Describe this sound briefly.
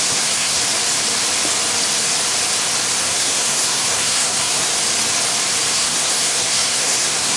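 A steady, even hiss with no other sound standing out.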